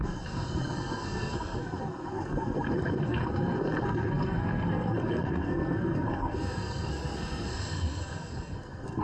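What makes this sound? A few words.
scuba regulator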